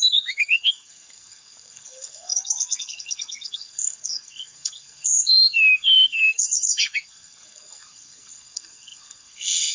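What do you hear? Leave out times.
A brown-chested jungle flycatcher singing.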